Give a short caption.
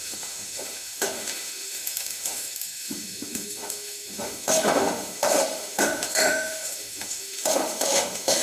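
Cashews and raisins frying in ghee in a metal pot with a faint sizzle, while a steel spoon stirs them, scraping and clinking against the pot again and again with short metallic rings.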